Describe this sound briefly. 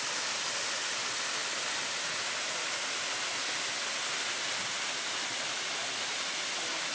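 Small waterfall spilling into a plunge pool: a steady, even rush of falling and splashing water.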